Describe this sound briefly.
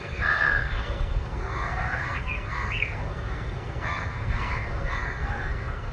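Crows cawing repeatedly, short calls in loose groups.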